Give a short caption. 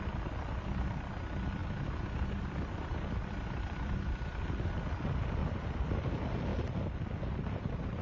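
Helicopter in flight: loud, steady engine and rotor noise with an even, low rotor beat.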